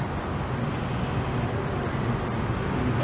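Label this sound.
heavy machinery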